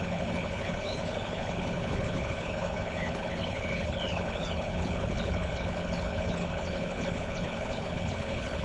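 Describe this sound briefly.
Air compressor running steadily while pumping up the pit bike's tyres.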